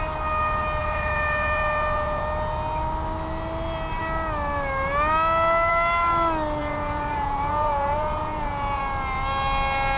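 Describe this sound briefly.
Electric motor and propeller of an FPV flying wing in flight, a pitched whine that rises and falls as the throttle changes.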